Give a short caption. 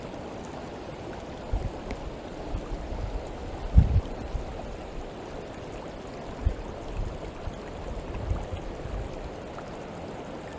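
Shallow stream water rippling over stones, a steady rushing, with a few low thumps of wind buffeting the microphone.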